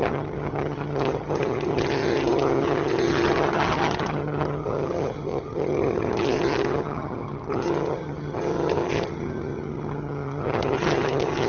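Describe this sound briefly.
Four-stroke single-cylinder pit bike engine with an FMF exhaust, revving up and falling back over and over as the rider works the throttle through a lap of a dirt track, with wind noise on the helmet-mounted microphone.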